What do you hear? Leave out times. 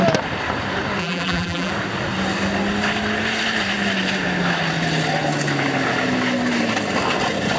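Rally car engines at full throttle on a stage, pitch rising and dropping again and again through gear changes and lifts for the corners, with several cars passing in turn.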